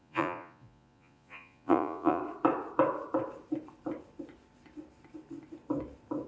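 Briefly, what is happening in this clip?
Wooden rolling pin knocking on the counter as it rolls out a ball of dough.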